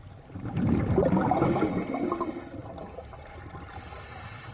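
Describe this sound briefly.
Scuba divers breathing through their regulators underwater.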